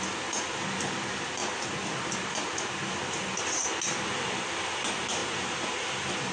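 Slotted steel spatula scraping and clinking against an aluminium kadai as frying onions and tomatoes are stirred: irregular clinks every half second to a second over a steady low hum.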